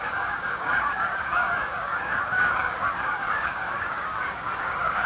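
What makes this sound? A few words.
goose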